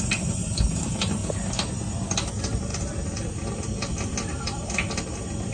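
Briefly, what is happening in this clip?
Kitchen tap running, a steady hiss, with irregular light clicks on top.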